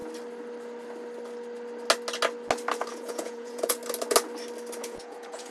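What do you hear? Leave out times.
Scattered small clicks and clinks of metal and plastic as a hand screwdriver drives screws into the ceiling and strip light fixtures are fitted. A steady low hum runs underneath.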